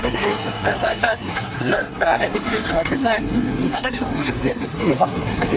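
Speech: a man talking continuously, with outdoor street noise behind him.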